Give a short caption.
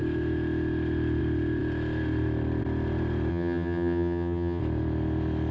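Motorcycle engine of a sidecar tricycle running steadily under way. Its pitch changes in steps a few times.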